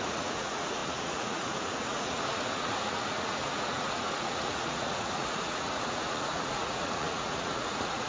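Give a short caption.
Steady rushing of a small creek waterfall spilling down a rock face into a shallow pool.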